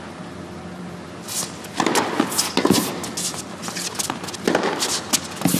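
Tennis rally: sharp pops of the ball off racquet strings and the court, the first about two seconds in, with shoe scuffs on the court between shots.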